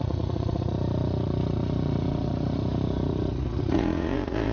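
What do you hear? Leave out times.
Grom-clone minibike's small single-cylinder engine running while riding.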